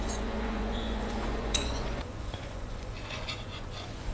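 Metal spoons clinking lightly against a ceramic plate, a couple of sharp clicks, the clearest under two seconds in, as a sauce-coated potato ball is set down. A low steady hum underneath stops a little after two seconds in.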